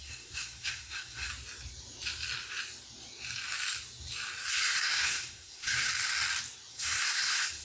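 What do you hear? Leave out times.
Merkur 34C double-edge safety razor with a Voskhod blade scraping through two days' stubble under lather. Quick short strokes come first.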